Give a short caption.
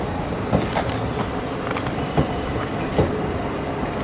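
N700 series Shinkansen cars rolling slowly across a level crossing.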